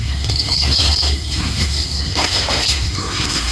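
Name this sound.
animal call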